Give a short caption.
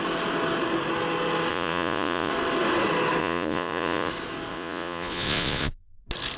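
Upright vacuum cleaner switched on.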